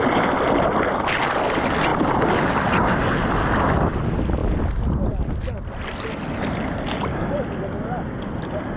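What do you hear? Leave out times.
Sea water sloshing and splashing at a water-level camera beside a surfboard, with wind on the microphone.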